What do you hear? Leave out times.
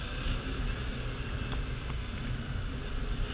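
Onboard sound of a Yamaha MT-07 motorcycle on the move: the engine running steadily under heavy wind noise on the microphone.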